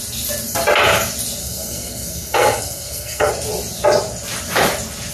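Wooden spatula knocking and scraping against a non-stick frying pan, five separate knocks with the loudest about a second in.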